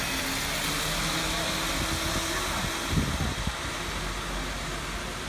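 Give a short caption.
A Mercedes-Benz Citaro articulated city bus passing close by and pulling away. Its engine and drivetrain whine rises in pitch as it gathers speed.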